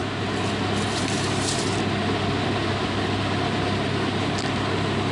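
Steady mechanical hum in the background, with a few faint crinkles of plastic wrapping.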